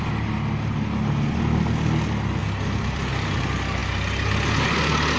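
Old TCM wheel loader's diesel engine running steadily as the loader drives across the yard. It grows a little louder toward the end as the loader comes closer.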